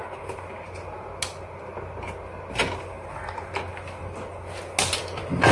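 A few faint, scattered clicks, typical of a computer mouse being clicked, with a short louder sound with a bending pitch near the end.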